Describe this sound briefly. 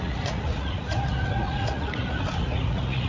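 Kitchen knife chopping green onions on a thick wooden chopping board.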